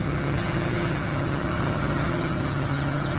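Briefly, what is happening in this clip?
Engine of a Hypac tandem steel-drum road roller running steadily as the roller drives slowly over asphalt.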